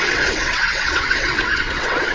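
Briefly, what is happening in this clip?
Spinning reel being cranked through a retrieve, with a steady high-pitched hum under it.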